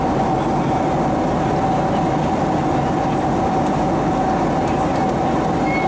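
Steady cabin noise of a Boeing 767 in flight: an even rush of engine and airflow noise with a constant mid-pitched hum running through it.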